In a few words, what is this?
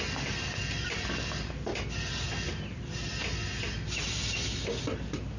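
tire chain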